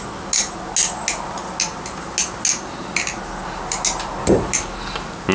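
Butterfly knife (balisong) being flipped: its handles and blade tang click sharply against each other, irregularly about once or twice a second, with two heavier knocks near the end as the handles slap together.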